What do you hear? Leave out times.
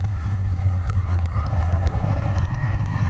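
Traxxas Slash VXL RC truck driving over a gravel driveway, heard from a camera strapped to the truck. A loud steady rumble of tyres and chassis vibration lies under a faint whine from the brushless motor and gears that rises and falls with speed.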